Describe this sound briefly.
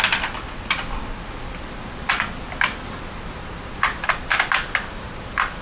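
Typing on a computer keyboard.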